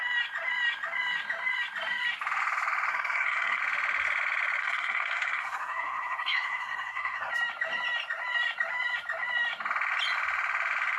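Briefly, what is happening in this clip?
Caged canaries singing.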